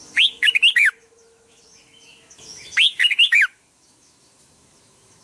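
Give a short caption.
Red-whiskered bulbul singing.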